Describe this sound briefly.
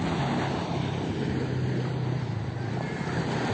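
Sea surf washing onto the beach, with wind buffeting the microphone.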